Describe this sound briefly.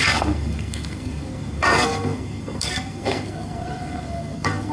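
Metal spatula scraping and knocking irregularly against an aluminium wok while stirring a simmering coconut-milk stew of tempe and green beans.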